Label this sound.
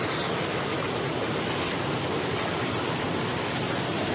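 river rapids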